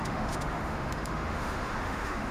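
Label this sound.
ambient noise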